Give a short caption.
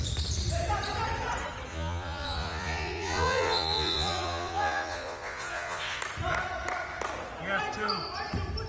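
Basketball bouncing on a hardwood gym floor during play, with short high sneaker squeaks, all echoing in a large gymnasium.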